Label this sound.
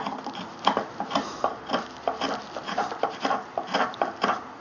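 spokeshave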